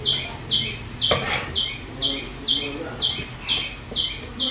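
A bird repeating one short, high chirp at an even pace of about two a second. About a second in comes a single knife chop on a wooden chopping board.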